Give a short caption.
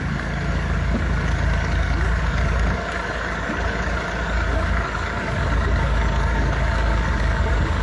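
Small tractor engine running as the tractor is driven up a loading ramp onto a flatbed trailer.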